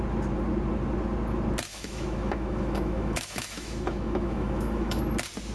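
Three single shots from a suppressed HK MP5-SD 9 mm submachine gun fired in semi-auto, about a second and a half to two seconds apart, over a steady low hum.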